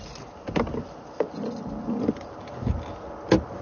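Rattling, clicks and knocks of someone handling things inside a car, with a sharp click about three and a half seconds in.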